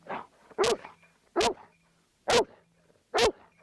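Search-and-rescue dog barking in short, sharp barks, about one a second: a softer one first, then four loud ones. This is its trained alert that it has found the person hidden in the snow.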